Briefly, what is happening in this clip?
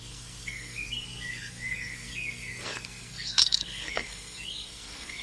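Small birds chirping in short, sweeping calls over a steady low hum, with several sharp clicks.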